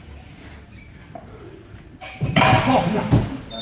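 A quiet stretch, then about two seconds in, loud shouted exclamations ("Oh, no") with a sharp knock among them.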